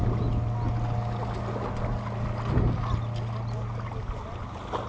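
A steady low drone runs throughout, with the rumble of wind on the microphone beneath it.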